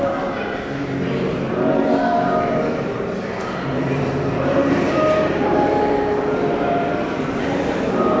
Church St, Folkestone, Regno Unito - GG Folkestone Parish Church of St Mary and St Eanswythe-190524-h19